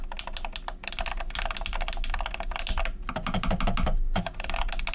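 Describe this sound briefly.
Typing on a keyboard with lubed NMB Hi-Tek 725 switches.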